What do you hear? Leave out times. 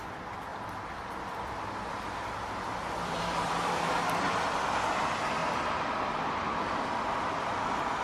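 Rainy city street ambience: a steady hiss of rain and traffic on wet pavement.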